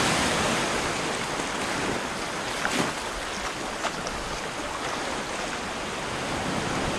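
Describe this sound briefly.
Wind blowing on the microphone: a steady rushing noise that swells in gusts.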